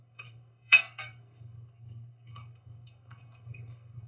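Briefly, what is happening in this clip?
Close-up biting and chewing of a raw green chili pod dipped in chili paste.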